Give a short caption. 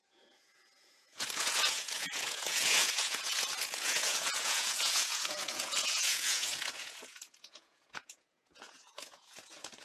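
Light clicks and rustles of cards being handled.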